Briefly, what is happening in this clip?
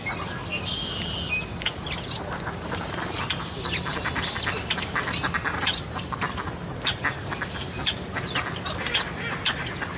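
A mix of songbirds, red-winged blackbirds among them, calling at a seed feeder: a busy run of short, sharp chips and chirps.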